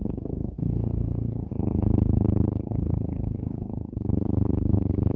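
Kitten purring loudly with a steady, fluttering rumble, in stretches of about a second with short breaks between, while its belly is stroked.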